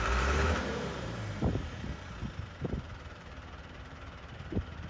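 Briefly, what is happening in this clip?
John Deere 310C backhoe's diesel engine starting.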